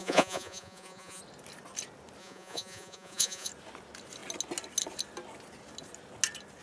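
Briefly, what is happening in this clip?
Scattered small clicks and taps from a water pump's pressure switch being turned off its pressure-tube fitting and handled.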